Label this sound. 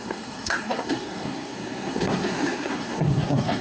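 clicks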